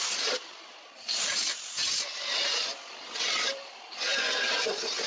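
Aerosol spray paint can hissing in six on-off bursts, the last about a second and a half long, as black paint goes onto a steel air-compressor tank grill.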